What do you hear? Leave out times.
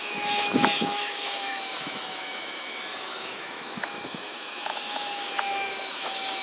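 Small electric motor and propeller of a WLtoys F949 RC plane running with a steady, faint, thin whine, heard from the camera on board, with a few faint ticks.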